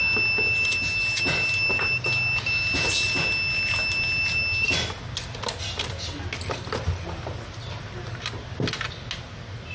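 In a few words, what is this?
multimeter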